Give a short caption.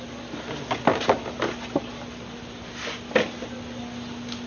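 A steady low hum.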